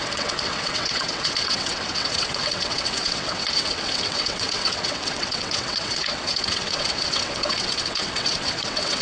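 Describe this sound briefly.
Underwater ambience over a rocky seabed, picked up through a camera housing: a steady fine crackle of many small scattered clicks.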